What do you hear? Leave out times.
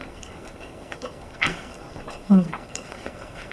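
A person chewing and crunching food close to the microphone, with wet mouth clicks and scattered crisp crackles.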